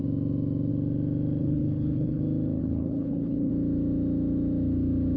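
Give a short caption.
2003 Harley-Davidson V-Rod's liquid-cooled Revolution V-twin running through an aftermarket CFR exhaust while riding.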